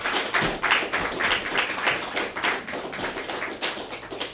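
Audience applauding to welcome a speaker; the clapping stops near the end.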